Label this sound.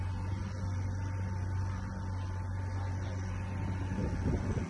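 boat engine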